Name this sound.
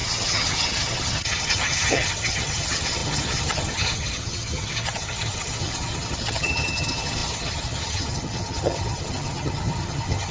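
wood saw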